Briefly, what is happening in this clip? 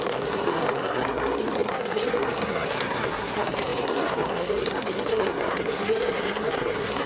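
Wind and road noise from a camera on a moving bicycle in traffic, with a steady mid-pitched hum and scattered short knocks and rattles.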